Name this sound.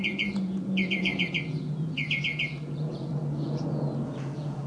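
songbird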